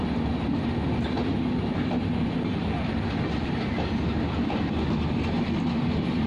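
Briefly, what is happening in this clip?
Bangladesh Railway intercity passenger coaches passing at speed close by, with a loud, steady noise of wheels running over the rails and their joints.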